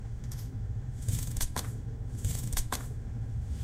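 Two sharp double snips about a second apart, each after a short rasp: small scissors cutting sewing thread.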